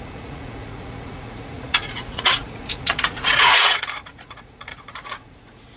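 Small metal cigarette tin of flint-and-steel gear being handled: a few sharp metallic clicks and clinks as the pieces go back in, then a short scraping rattle about three and a half seconds in as the tin is shut, followed by faint ticks.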